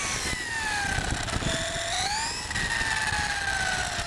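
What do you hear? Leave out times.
Onboard sound of a 1/5-scale FG Audi RS5 4WD RC car's electric motor and gear drivetrain on 8S LiPo.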